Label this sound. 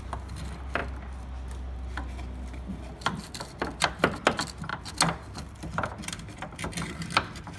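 tailgate strut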